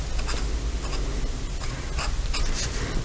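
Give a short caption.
Glass dip pen nib scratching across paper as it writes, in short irregular strokes.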